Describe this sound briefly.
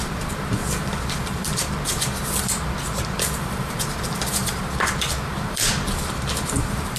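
Trading cards being handled at a table: a few sharp snaps and clicks.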